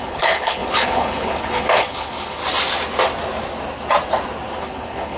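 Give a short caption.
Duo roller blind's headrail being handled and fitted at its wall brackets: a handful of irregular plastic-and-metal clicks and knocks.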